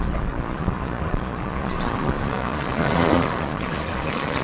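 Wind and sea noise at the shoreline: a steady low rumble with a soft swell about three seconds in, and one faint click just over a second in.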